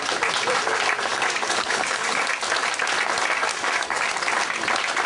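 An audience applauding, a dense, steady clatter of many hands clapping.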